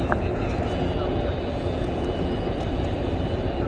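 Steady low outdoor rumble with indistinct voices of people talking in the background.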